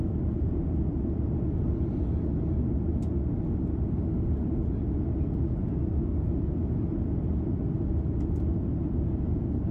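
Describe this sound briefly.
Steady low rumble of airflow and engines heard inside the cabin of a Boeing 737 MAX 8 jet airliner in descent.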